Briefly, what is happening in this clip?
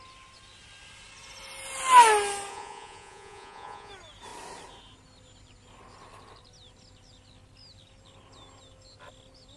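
Electric motor and propeller of a small 4S-powered Depron RC speed plane whining past in three fast passes, the pitch dropping sharply each time it goes by. Between passes the whine fades and birds chirp faintly.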